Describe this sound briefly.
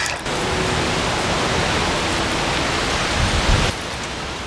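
Water sloshing and dripping as boiled noodles are lifted out of a stainless steel bowl of water with a ladle and tongs.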